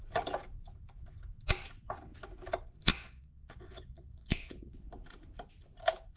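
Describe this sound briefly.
Diagonal side cutters clipping at a plastic intake manifold: a string of small clicks.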